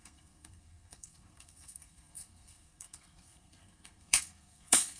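Thin bamboo strips clicking faintly as they are worked into a woven hexagonal chicken mat, then three loud, sharp snaps in the last second and a half.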